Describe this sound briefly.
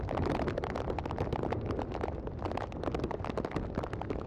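Hurricane wind buffeting the microphone.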